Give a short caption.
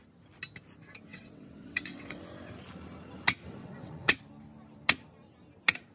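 A hammer striking steel as the split lock ring is driven onto a truck wheel rim.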